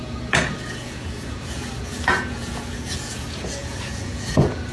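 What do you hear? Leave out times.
A wooden rolling pin rolling out yeast donut dough on a wooden cutting board: faint rubbing and scraping.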